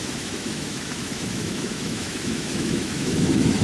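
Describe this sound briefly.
Thunderstorm: steady rain with rolling thunder.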